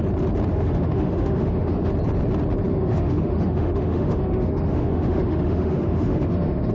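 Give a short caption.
Steady, loud cabin noise of a jet airliner climbing after takeoff: engine drone and rushing air, with a deep hum and a steady mid-pitched tone underneath.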